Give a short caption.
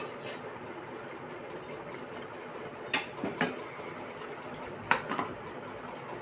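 Steel utensils clinking as a perforated skimmer is laid on the steel plate covering a pan of noodles, over a steady hiss from the stove and the covered pan. Several more sharp clinks and knocks follow as a steel mug and a plastic bowl are set down on the counter.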